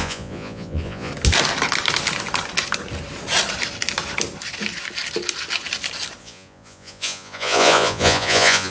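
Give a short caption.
Baking parchment paper crinkling and rustling in irregular bursts as gloved hands fold it over.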